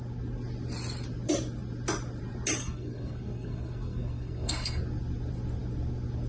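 Light clicks and ticks from sliced almonds being set by hand onto cake batter in a metal springform pan: three sharp clicks about half a second apart, the first the loudest, then a softer double tick a little later, over a steady low hum.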